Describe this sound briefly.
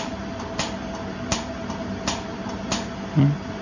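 Jewelry laser welding machine firing its laser pulse after pulse, each pulse a short sharp tick.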